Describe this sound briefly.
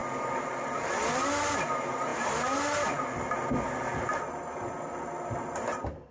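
FPV racing quadcopter on a bench: five quick beeps as it arms.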